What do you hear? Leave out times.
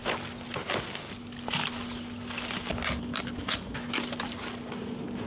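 Long-handled bypass loppers cutting through dry butterfly bush stems: a string of sharp, irregular cracks and clicks.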